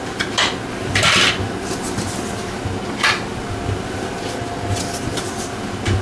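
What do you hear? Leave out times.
Wingspan bonus cards being dealt onto a tabletop: a handful of soft card slaps and short slides, spread out with quiet stretches between.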